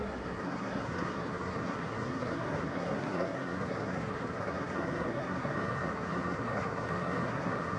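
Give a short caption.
Peterbilt semi-truck diesel engines idling steadily.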